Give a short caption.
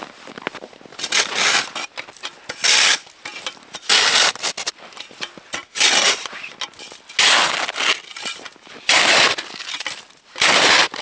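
A small snow shovel scooping and scraping packed snow.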